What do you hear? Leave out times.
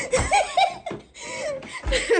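Laughter in several bursts of quick, rhythmic ha-ha pulses.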